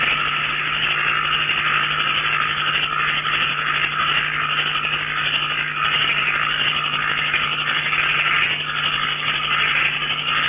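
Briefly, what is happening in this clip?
Dense night chorus of small frogs, banded bullfrogs among them, calling together with crickets. It is a loud, steady, rattling trill that never pauses.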